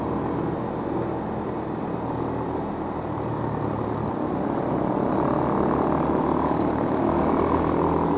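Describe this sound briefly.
Motorcycle engine running under way, its pitch rising and falling again and again as the throttle is opened and eased, over steady road noise.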